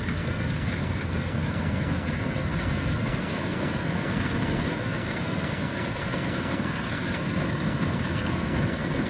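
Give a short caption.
Kubota DC105X rice combine harvester's diesel engine and machinery running steadily as it cuts through a rice field.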